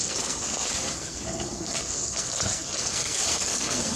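Dove cooing softly a few times, low and brief, over a steady outdoor hiss.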